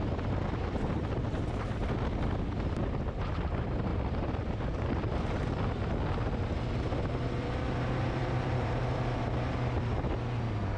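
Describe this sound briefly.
Off-road vehicle engine running under load, its pitch rising and falling as it is driven, with wind buffeting the microphone.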